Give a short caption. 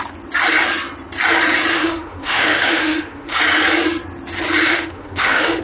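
Cow being milked by hand into a metal bucket.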